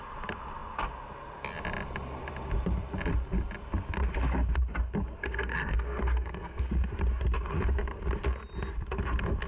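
Wind buffeting the microphone in a low, unsteady rumble, with irregular knocks and rustles from the camera being handled and moved.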